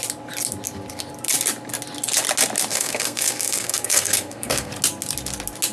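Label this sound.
plastic wrapper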